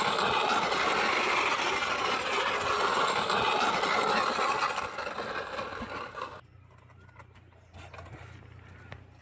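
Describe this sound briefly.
Plastic toy double-decker bus whirring as it is pushed along dirt by hand: two short pushes.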